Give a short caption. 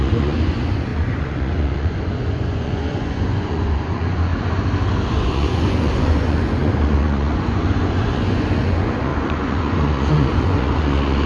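Road traffic passing on a busy street.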